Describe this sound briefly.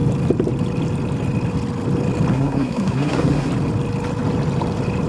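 Boat motor running steadily at trolling speed: a constant low hum with a steady higher whine above it.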